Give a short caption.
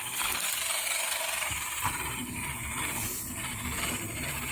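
A small electric toy's motor and plastic gears running with a steady whirring rattle.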